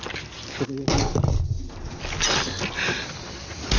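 TV drama soundtrack of men stabbing someone with knives: one sharp, loud blow about half a second in, then a weaker one just after, with a man's pained voice.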